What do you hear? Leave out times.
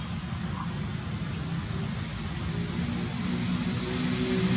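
A motor vehicle engine passing, over a steady low rumble.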